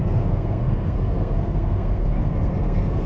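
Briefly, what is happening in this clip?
John Deere 550K crawler dozer running under load while grading: its diesel engine works steadily, with tracked-machine clatter.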